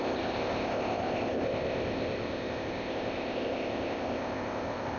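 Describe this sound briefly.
Wind rushing over a bicycle helmet camera's microphone with road traffic alongside.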